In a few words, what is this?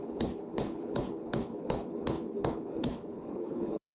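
hammer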